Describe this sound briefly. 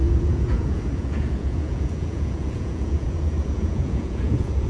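Steady low rumble heard inside a Staten Island Railway train car as it rolls out along the platform, with a few faint clicks.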